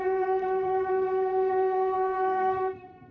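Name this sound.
train horn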